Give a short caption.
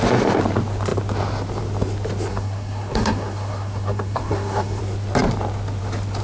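Hands working a small tool against an engine-bay bracket to pry off a purge valve's retaining end clip: faint scraping and rustling with scattered light clicks.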